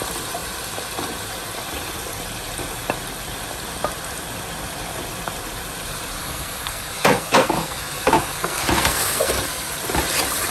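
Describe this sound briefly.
Chicken curry sizzling in a nonstick pan as cubes of butternut squash are tipped in and stirred with a spatula.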